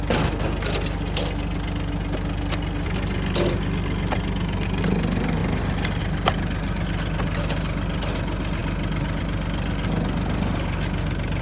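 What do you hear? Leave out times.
Massey tractor's diesel engine running steadily, driving a clay brick-extruding machine.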